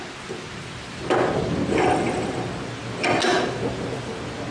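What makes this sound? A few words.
steering wheel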